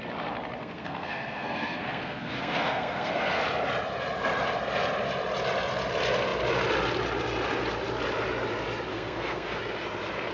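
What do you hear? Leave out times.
Two Westland Lysander IIIAs with Bristol Mercury nine-cylinder radial engines flying past together.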